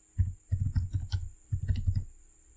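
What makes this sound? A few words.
computer keyboard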